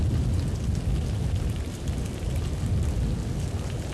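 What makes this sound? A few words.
ambient noise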